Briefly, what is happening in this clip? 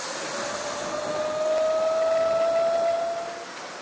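Electric motor of a Sodi STX electric race kart whining, its pitch rising steadily as the kart accelerates.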